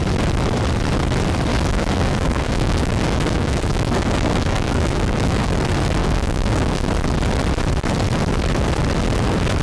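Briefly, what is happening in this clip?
Honda CB400 motorcycle running steadily at road speed, with loud, constant wind rush on the microphone over the engine's drone.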